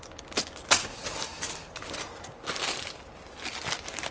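Plastic bags of Lego parts and bubble wrap being handled, crinkling in short irregular bursts with a few sharp clicks.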